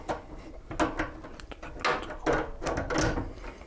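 Irregular small metal clicks and light knocks as a retaining clip is worked off a gas boiler's primary heat exchanger pipe connection by hand and screwdriver, the loudest about two seconds in and just after three seconds.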